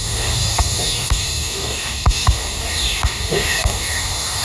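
A run of sharp clicks at uneven intervals, the loudest a close pair about two seconds in, over a faint outdoor background with bird chirps.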